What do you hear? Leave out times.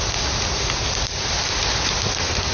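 Small wood fire in a Buschbox folding stove crackling quietly.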